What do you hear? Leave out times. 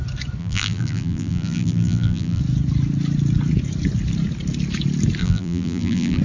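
Wet mud and muddy water being scooped by hand, with trickles, drips and small splashes.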